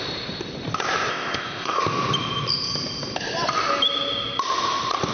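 Pickleball rally in a large gym: a string of sharp pops as paddles strike the plastic ball and it bounces on the hardwood floor, with short high squeaks of sneakers on the floor in between.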